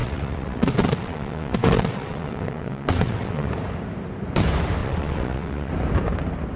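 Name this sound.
fireworks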